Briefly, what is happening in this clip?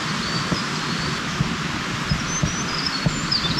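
Small birds chirping in forest.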